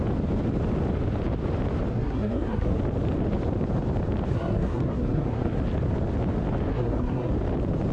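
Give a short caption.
Steady road and wind noise of a car travelling at highway speed, a dense, even low rumble that does not change.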